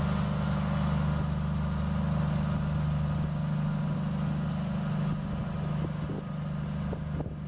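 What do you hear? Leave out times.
Peterbilt 379 semi tractor's Caterpillar C12 six-cylinder turbo diesel running.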